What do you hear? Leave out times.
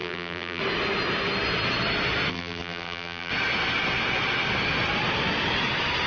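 Lockheed C-5 Galaxy's four turbofan engines running on the ground as the aircraft taxis: a steady dense jet noise with several high whines that slowly rise in pitch, growing a little louder.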